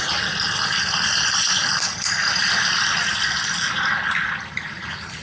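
Steady high-pitched outdoor hiss with a few scattered sharp clicks, the plainest about two seconds in.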